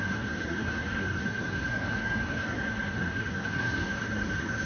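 Steady machine noise of an industrial robot cell on a factory floor, with a constant high-pitched tone running through it. A brighter hiss comes in about four seconds in.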